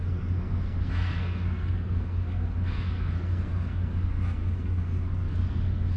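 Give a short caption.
A steady low rumble throughout.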